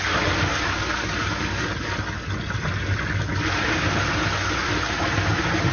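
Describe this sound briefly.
Water poured from a five-gallon bucket into a plastic barrel, splashing onto a slurry of black sand concentrate.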